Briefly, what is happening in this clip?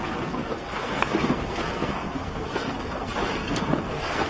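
Water rushing and slapping against the hull of a small wooden Melonseed sailing skiff under way, with wind buffeting the microphone.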